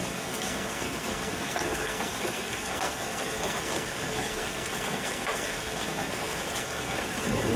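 Hailstorm: a steady hiss of hail and rain coming down, with scattered sharp clicks of hailstones striking.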